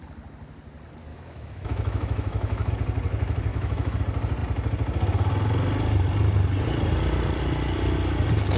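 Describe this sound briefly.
A vehicle driving.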